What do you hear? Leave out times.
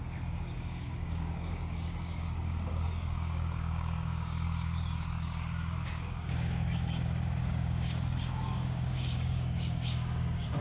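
Small birds chirping in short, scattered calls over a steady low rumble.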